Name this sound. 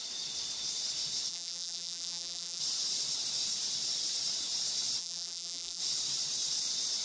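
cicadas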